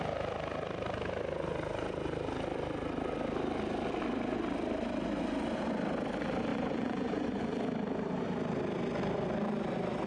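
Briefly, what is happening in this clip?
Airbus H145 helicopter lifting off and climbing overhead: the main rotor, twin turboshaft engines and shrouded fenestron tail rotor make a loud, steady helicopter noise.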